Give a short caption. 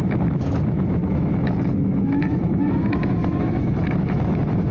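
Dualtron Thunder electric scooter riding on a gravel path: a steady rumble of wind and tyres, with the hub motors' whine rising in pitch several times as it speeds up. Scattered clicks and knocks from bumps in the path.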